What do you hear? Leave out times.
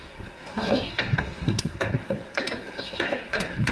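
Ratchet wrench with a 19 mm socket clicking as it is worked back and forth on a manual gearbox's side filler plug, which is stiff and set in sealant.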